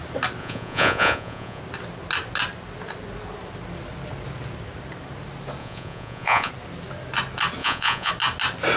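Small screwdriver tip scraping and clicking against the surface of an LED bulb's circuit board, scratching the yellow phosphor coating off a burnt-out LED chip. Scattered short scratches, a sharp click about six seconds in, then a quick run of about ten short scrapes near the end.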